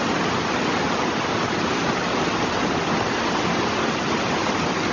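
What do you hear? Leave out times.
Mountain stream rushing over boulders in small whitewater rapids: a steady, unbroken water noise.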